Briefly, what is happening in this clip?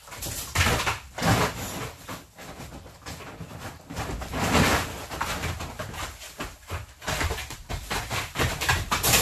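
Jindo puppy and larger dog moving and scuffling on a plastic tarp floor.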